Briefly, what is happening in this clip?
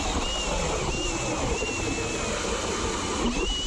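Cordless drill spinning an ice auger down through thick ice.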